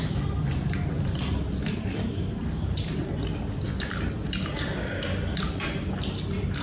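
People eating with their hands: fingers mixing chicken biryani on plates, along with chewing, giving scattered small clicks throughout.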